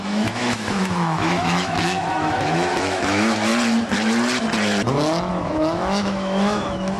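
Rally car engines revving hard, the pitch climbing and dropping several times, with sharp drops about half a second in and about four and a half seconds in as the drivers change gear or lift off.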